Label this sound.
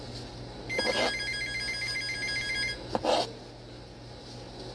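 telephone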